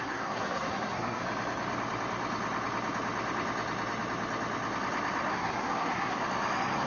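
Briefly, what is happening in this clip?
1994 Case IH 7250 Magnum tractor's Cummins 8.3-litre six-cylinder turbo diesel running steadily.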